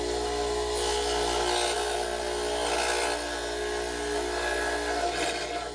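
Bench grinder running with a steady motor hum while the end of a two-flute end mill, held in a sharpening fixture, is ground against the edge of the wheel. The grinding hiss starts about a second in, comes and goes, and stops shortly before the end.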